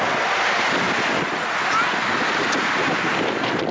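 Steady loud rush of wind on the microphone, with faint voices of players and onlookers.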